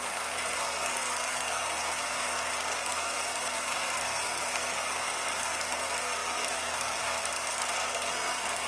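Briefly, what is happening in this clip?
Steady, even hiss with a faint constant hum under it, unchanging throughout and with no separate events.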